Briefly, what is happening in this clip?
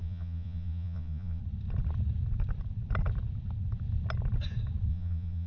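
Car driving along a paved road, heard from inside the cabin: a steady low rumble of tyre and engine noise, with occasional light clicks and knocks.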